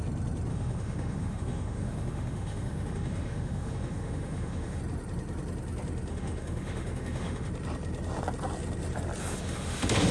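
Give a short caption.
Truck engine idling steadily.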